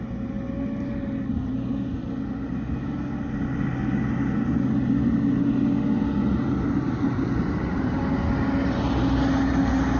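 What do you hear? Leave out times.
Manitou MSI 30 rough-terrain forklift's diesel engine running steadily as the machine drives past.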